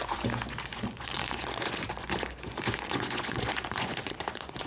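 Clear plastic snack wrapper crinkling as it is handled and pulled open around a packaged donut: a dense run of irregular crackles.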